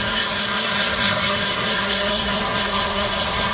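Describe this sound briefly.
Electric palm sander running steadily, a constant even-pitched hum, heard from about 45 feet away.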